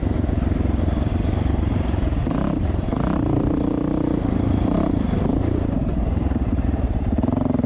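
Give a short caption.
Yamaha 450 four-stroke dirt bike's single-cylinder engine running under load, its pitch rising and falling again and again as it is throttled on and off. Scattered clatter and knocks from the bike over a rough, rocky trail.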